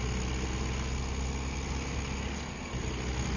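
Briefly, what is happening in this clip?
Diesel tractor engine running.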